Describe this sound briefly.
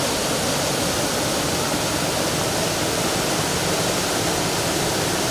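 Waterfall cascading over boulders: a steady, unbroken rush of falling water.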